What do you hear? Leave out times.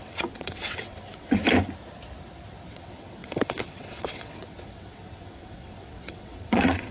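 Football trading cards being handled and swapped in the hand: scattered light clicks and short rustles of card against card and fingers.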